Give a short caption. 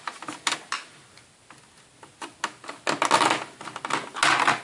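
Small screwdriver clicking and scraping on a screw and the laptop case as a screw is fitted: irregular light ticks.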